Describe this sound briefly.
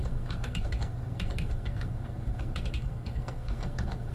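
Typing on a computer keyboard: a run of irregular key clicks while code is edited, over a steady low hum.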